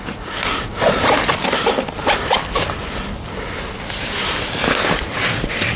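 Zipper on a sports bag being pulled open in a few short, rasping tugs, followed by softer handling of the bag's fabric near the end.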